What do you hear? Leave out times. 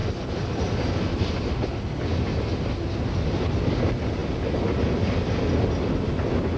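Freight train of boxcars rolling past: a steady rumble of steel wheels on the rails, with faint clicks as the wheels cross the rail joints.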